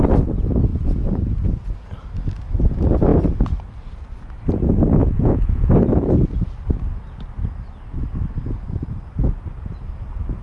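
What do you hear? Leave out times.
Wind buffeting the action-camera microphone on an exposed rooftop, coming in loud rumbling gusts.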